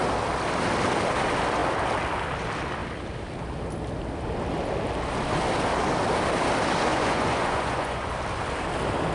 Kanding, Tamsui Dist., New Taipei City, Taiwan - at the seaside
at the seaside, Sound waves, Aircraft flying through
Zoom H2n MS+XY + H6 XY
5 April 2016